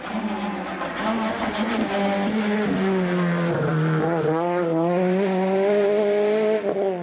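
Peugeot 208 rally car's engine running hard at high revs as the car passes. The note holds high, dips about four seconds in and wavers briefly, then holds again before falling away near the end.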